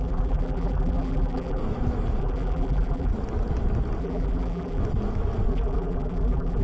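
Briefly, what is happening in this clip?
Wind rushing over the microphone and the tyre and drive hum of a fat-tire e-bike riding on pavement: a steady low rumble that rises and falls with the gusts.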